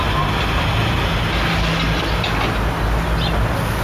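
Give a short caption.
Steady low outdoor rumble with a few faint, short chirps over it.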